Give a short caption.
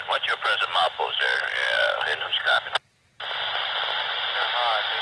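Railroad radio scanner giving static and garbled transmissions, broken by a few short gaps.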